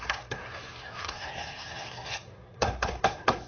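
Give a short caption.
A spatula scraping and stirring in a stainless-steel pot of soy-sauce adobo marinade, a steady rasping scrape.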